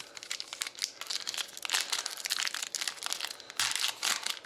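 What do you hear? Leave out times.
Foil wrapper of a hockey trading-card pack crinkling as it is pulled open by hand.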